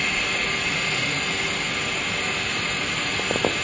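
Steady outdoor background drone with a brighter hiss running through it, and a quick cluster of faint ticks about three and a half seconds in.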